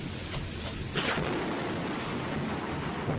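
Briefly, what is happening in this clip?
Thunderstorm with rain falling steadily and thunder rumbling.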